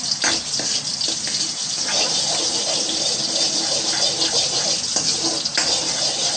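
Steady hiss of oil heating in a metal kadhai over a lit gas burner, with two sharp clicks of a metal spoon against the pan, about half a second in and again near the end.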